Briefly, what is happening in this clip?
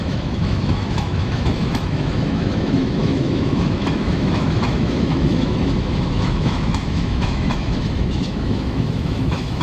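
Long intermodal freight train of container and tank-container wagons rolling past close by, its wheels clattering steadily over the rails. The sound holds at a steady level throughout.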